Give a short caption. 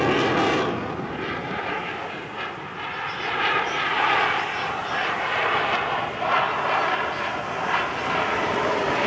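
F-16 fighter jet's single jet engine heard from the ground as it flies aerobatics.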